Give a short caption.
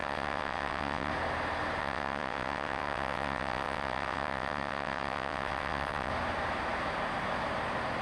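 Class 166 Turbo diesel multiple unit standing at the platform with its underfloor diesel engines idling steadily.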